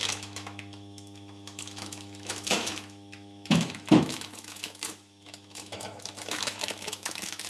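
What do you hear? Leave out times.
Plastic bag of popcorn kernels crinkling and rustling as hands handle and open it, with irregular sharp crackles, over a steady low hum.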